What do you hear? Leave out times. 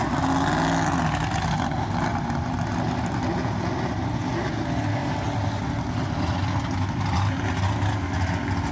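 Vintage racing car engines running steadily at low revs.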